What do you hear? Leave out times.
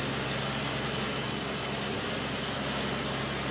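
PDTHR-300 truck-mounted water well drilling rig's engine running steadily: a loud, even drone at constant speed with a broad hiss over it.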